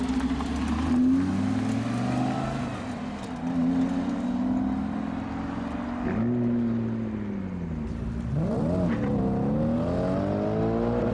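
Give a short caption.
Sports cars, among them a V10 Lamborghini Gallardo and a twin-turbo B5 Audi RS4, pulling away and accelerating hard one after another.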